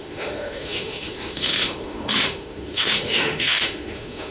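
Salt grinder being twisted over a bowl, grinding coarse salt: a few faint crunching strokes in the second half.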